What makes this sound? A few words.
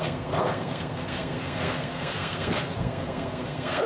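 dog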